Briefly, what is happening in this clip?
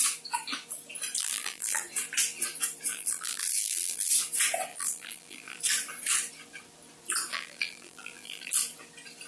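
Close-miked chewing of deep-fried snow crab leg.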